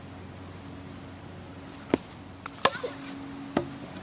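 Sharp knocks of a plastic wiffle ball bat hitting a wiffle ball, three in all about a second apart, the middle one the loudest.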